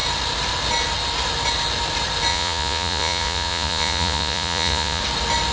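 Lead diesel locomotive idling at a standstill after an emergency brake application, throttle at idle: a steady low engine rumble with a thin steady tone above it.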